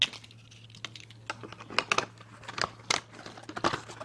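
Die-cast toy car packaging being pulled open by hand: plastic and cardboard crinkling, with irregular sharp crackles throughout.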